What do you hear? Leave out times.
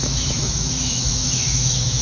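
Steady, unbroken buzzing chorus of periodical cicadas, with a few short faint chirps above it.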